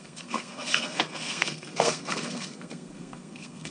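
Paper packaging rustling and crinkling in the hands as it is opened and unfolded, with small scattered crackles that thin out after about two and a half seconds.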